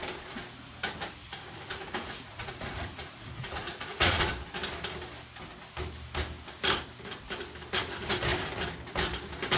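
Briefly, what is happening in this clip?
Hands pressing and stretching pizza dough on a metal pizza pan on a stovetop: scattered light clicks and knocks of the pan and hands.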